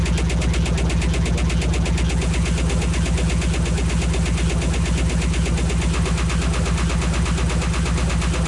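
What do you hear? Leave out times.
Speedcore or extratone: distorted kick drums at an extreme tempo, announced as 5000 BPM, so fast that the hits blur into one loud, steady, machine-gun-like buzz.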